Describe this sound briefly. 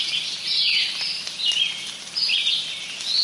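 Dawn chorus of several songbirds singing densely and without a break, over a steady hiss of light rain.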